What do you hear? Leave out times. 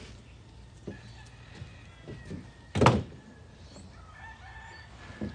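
A rooster crowing.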